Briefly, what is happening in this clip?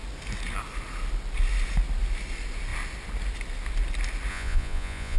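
Wind rumbling on the microphone, with the swish and crunch of dry grass and brush as someone walks through a field.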